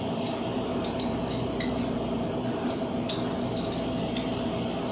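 A hand peeler scraping the skin off a green apple in short, separate strokes, over a loud steady mechanical hum with a constant low tone.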